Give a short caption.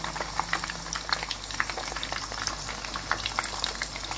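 Whole small Danube whitefish frying in hot oil in a pan, sizzling and crackling with many small pops.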